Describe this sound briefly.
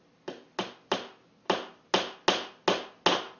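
A claw hammer tapping a small nail into the wall, about ten sharp metallic strikes, the last one lighter, each with a brief ring; the nail is being driven in to check that a wall stud is behind the marked spot.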